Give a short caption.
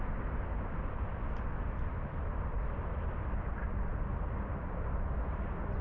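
Wind on the microphone on an exposed hilltop: a steady rushing noise with a heavy low rumble that swells and eases slightly.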